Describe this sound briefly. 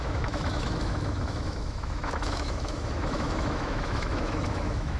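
Mountain bike descending a rough trail, heard from an action camera riding with it: continuous wind rush on the microphone mixed with tyre roar and the rattle of the bike over the ground.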